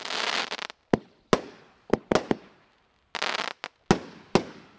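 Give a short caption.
Motor City Fireworks 'Panther Pride' firework cake firing shot after shot.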